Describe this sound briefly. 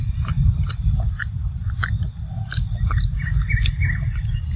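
Forest ambience.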